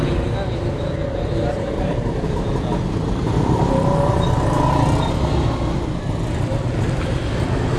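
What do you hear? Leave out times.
Steady street traffic noise: a continuous low rumble of passing motorcycles and other vehicles.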